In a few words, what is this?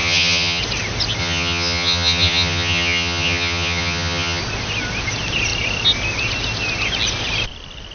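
birds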